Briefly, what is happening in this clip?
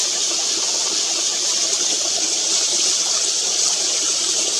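Outdoor nature ambience that changes abruptly with each shot. First comes a steady hiss.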